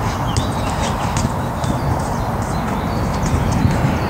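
A football being dribbled through markers on artificial turf: light thuds of the ball touched by foot among quick running steps, with two sharper touches in the first second.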